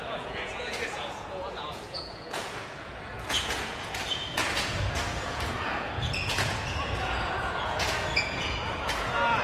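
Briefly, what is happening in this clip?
Badminton rackets hitting shuttlecocks, many sharp cracks from this and neighbouring courts, with sneakers squeaking on the wooden floor, echoing in a large hall. Voices chatter throughout.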